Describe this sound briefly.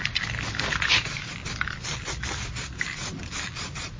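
Aerosol spray-paint can hissing in many short bursts as paint is dusted onto a steel motorcycle frame.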